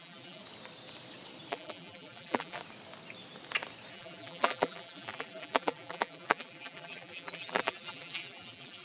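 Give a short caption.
Spring rain over a forest pond: irregular, sharp drips and patters of raindrops, some loud and close, over a soft steady hiss of rain.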